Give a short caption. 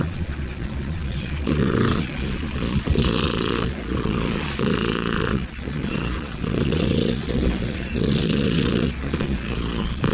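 A domestic tabby cat purring close up while being stroked.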